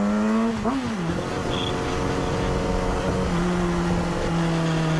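Yamaha R6 sport bike's inline-four engine heard from the rider's seat: the engine note climbs, drops sharply about a second in, then holds steady while cruising.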